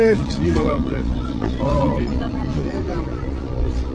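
Steady low rumble of a moving Indian Railways AC three-tier passenger coach, heard from inside, with people's voices over it, loudest right at the start.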